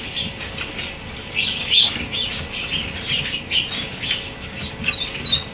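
Many short, high-pitched chirps and squeaks from a small animal, with a quick run of chirps near the end. A faint steady hum sits underneath.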